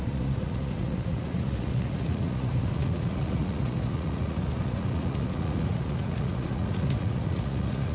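Steady noise of a car driving through heavy rain, heard from inside the cabin: rain on the car and tyres on the flooded road, with a low rumble underneath.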